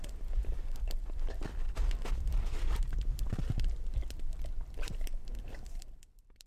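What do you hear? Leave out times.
Campfire crackling.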